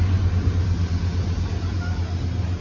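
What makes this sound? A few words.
engine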